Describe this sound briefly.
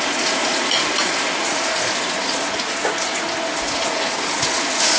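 Breaded schnitzels sizzling in fat in an iron frying pan.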